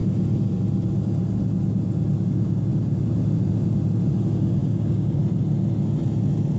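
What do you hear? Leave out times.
Steady, even roar of a Boeing 777-300ER's GE90-115B turbofan engines and rushing air, heard inside the passenger cabin at a window seat in flight.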